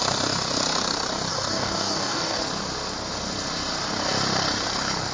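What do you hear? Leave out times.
Air-ambulance helicopter with a ducted fenestron tail rotor.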